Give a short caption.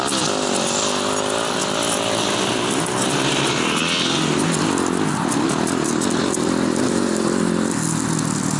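Outdoor background with a distant engine running, its pitch wavering up and down, and a few light handling knocks.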